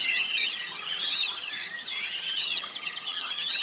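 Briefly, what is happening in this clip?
Dawn chorus: many songbirds singing at once in dense, overlapping trills and chirps.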